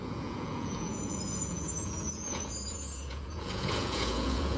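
Natural-gas automated side-loader garbage truck driving up and stopping. Its engine runs with a steady low rumble that grows louder about three and a half seconds in as the truck pulls alongside. A thin high squeal, typical of brakes, sounds while it slows.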